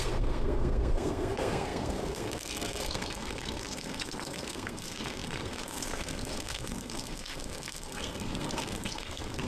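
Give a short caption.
Pieces of lamb tail fat sizzling and crackling as they render in hot fat in a wide black metal pan, stirred with a wooden spatula.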